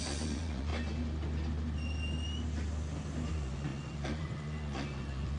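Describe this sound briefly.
An EMD diesel-electric locomotive idles with a steady low hum while passenger coaches roll slowly past on the next track, their wheels knocking over rail joints at intervals and giving a few brief high squeals.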